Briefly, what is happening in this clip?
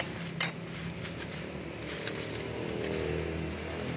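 Plastic wrapping crackles and metal tools clink as a replacement steering column is handled.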